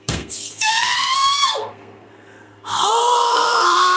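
A thump, then a person screaming in frustration twice: a short high scream about a second in that drops in pitch as it ends, then a longer sustained scream starting about three seconds in. The screams answer another rejected confirmation code.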